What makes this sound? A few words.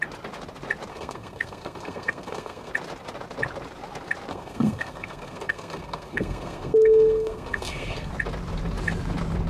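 turn signal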